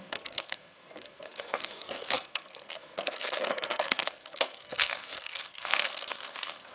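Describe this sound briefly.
Clear plastic shrink wrap being torn and peeled off a metal Blu-ray steelbook case, crinkling and crackling in irregular spells with sharp little clicks.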